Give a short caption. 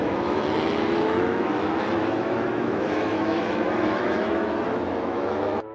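Several MotoGP racing motorcycles' engines at high revs, accelerating. The pitch climbs and drops back again and again as they shift up through the gears.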